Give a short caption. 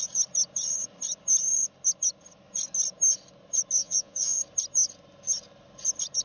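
Great tit nestlings begging to be fed: a dense, continuous chorus of rapid, high-pitched cheeping calls from the brood.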